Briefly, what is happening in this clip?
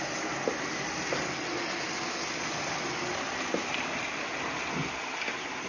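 Märklin model trains running on the layout's track: a steady running noise with a scattered handful of sharp clicks.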